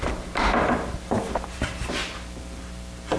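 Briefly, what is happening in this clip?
A mallet knocking a wooden rail down onto its dowels to seat a dry-fitted frame joint. A few scattered taps come first.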